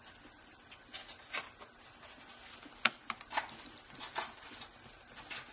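Small precision screwdriver and fingers driving screws back into an opened Kindle Fire HD tablet's frame: scattered light clicks and taps, the sharpest about three seconds in.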